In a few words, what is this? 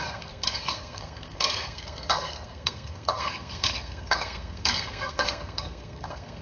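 stir frying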